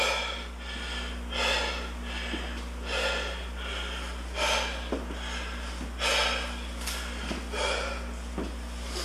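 A man's slow, deep breaths in and out, one every second or so, as he recovers from hard exercise and deliberately slows his breathing. A steady low hum lies underneath.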